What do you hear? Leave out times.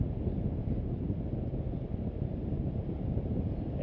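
Airflow buffeting the camera microphone of a paraglider in flight, a steady low rushing without letup.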